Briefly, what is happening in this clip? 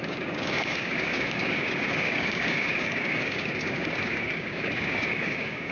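Steady rain falling during a thunderstorm.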